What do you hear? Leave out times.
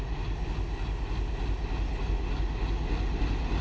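A WDM3D diesel-electric locomotive's ALCO 251 engine running with a deep, steady rumble as the locomotive moves past, with wheels clicking over the rails.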